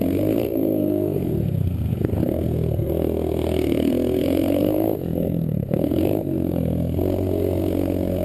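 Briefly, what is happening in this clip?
Pit bike's small engine revving up and easing off over and over as the rider works the throttle.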